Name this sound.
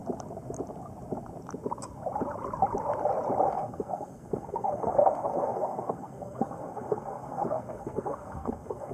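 water lapping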